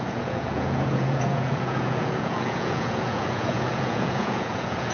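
Steady motor-vehicle engine and traffic noise, a low hum that swells for about a second, beginning about a second in, then settles back.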